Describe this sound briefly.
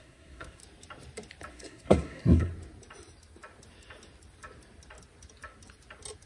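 A Chelsea ship's strike clock with a jeweled platform escapement ticking quickly and evenly.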